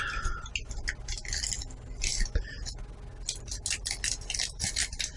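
Scissors snipping through a plastic postal mailer: a run of faint, short snips and crinkles of the packaging.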